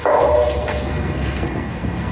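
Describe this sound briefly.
A stiff scrub brush scrubs degreaser into a freshly sandblasted steel truck frame. Several sharp metallic clanks ring out briefly.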